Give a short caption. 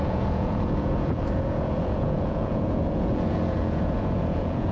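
ATV engine running at a steady pitch while riding along.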